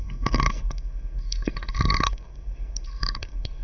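Close-up ASMR mouth sounds made right at a condenser microphone: a series of short clicks, with a longer cluster of them about two seconds in.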